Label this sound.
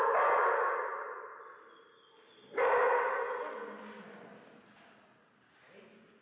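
dog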